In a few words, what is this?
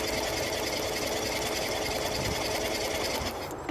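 engine starter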